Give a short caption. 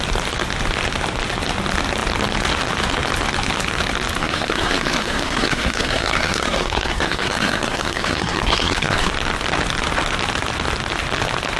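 Steady rain falling, with many close, sharp drop hits throughout.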